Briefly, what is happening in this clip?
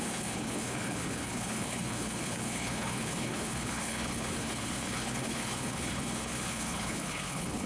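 Kubota BX25 compact tractor's three-cylinder diesel running steadily as it drives.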